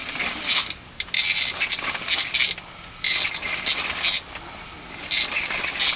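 Irregular short bursts of rustling and scraping, about a dozen, from an angler's clothing and gear moving as they jig a line through the ice, over a faint steady low hum.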